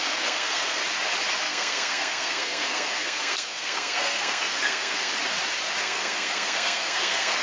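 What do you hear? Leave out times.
Steady hiss of falling rain, with a few sharp clicks scattered through it.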